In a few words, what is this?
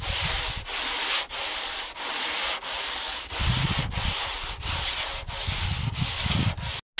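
sanding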